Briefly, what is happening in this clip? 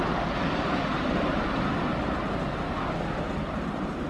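Bell Boeing MV-22B Osprey tiltrotor noise, a steady dense rush of rotor wash and engine with no speech.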